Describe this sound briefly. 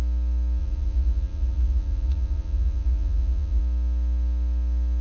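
A steady low hum with a row of fainter, evenly spaced higher overtones above it.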